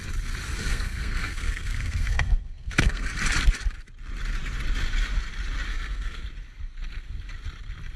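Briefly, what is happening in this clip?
Skis sliding and scraping over snow in a steady hiss during a downhill run, with wind buffeting the microphone in a low rumble.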